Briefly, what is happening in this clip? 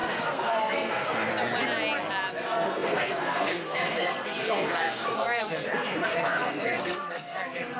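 Overlapping conversation: several people talking at once over the steady chatter of a crowd.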